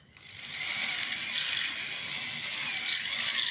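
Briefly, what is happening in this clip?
Electric hand drill boring into a duralumin knife handle to widen the hole for the blade's tang.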